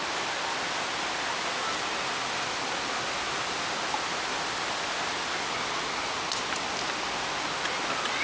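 Steady, even hiss with no engine note in it, broken by one sharp click about six and a half seconds in.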